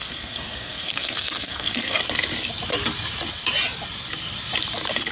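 Metal ladle stirring and scooping tea in a metal pot: liquid sloshing and pouring back into the pot, with irregular sharp clinks of the ladle against the pot from about half a second in.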